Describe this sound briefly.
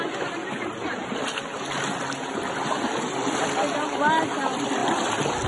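Shallow stream running over stones, with feet splashing as they wade through the water. Voices are heard faintly under the water sound.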